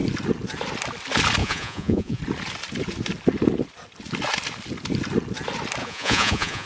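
Splashing and squelching in shallow muddy water as hands and feet grab at a fish, with wind buffeting the microphone.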